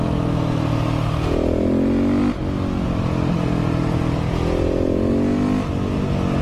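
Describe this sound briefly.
KTM 690 SMC R's single-cylinder engine heard from on board while ridden hard, its revs climbing in repeated pulls and falling back between them, with a few brief sharp breaks in the note.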